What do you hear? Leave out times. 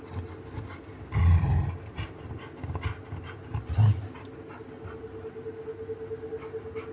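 A Labrador retriever grumbling with short, low growl-like groans, three of them.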